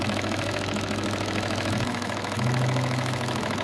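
Cornely chain-stitch embroidery machine running at speed, stitching with a fast, even rhythm over a steady motor hum that shifts pitch slightly about halfway through.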